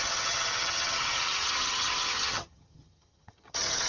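Festool cordless drill driving screws into timber roof battens: a run of about two and a half seconds, a short stop, then a second run near the end.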